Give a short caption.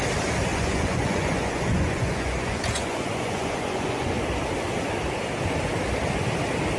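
Blizzard wind blowing steadily through trees.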